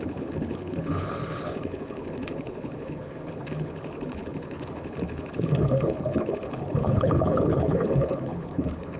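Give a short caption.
Scuba diver breathing through a regulator underwater.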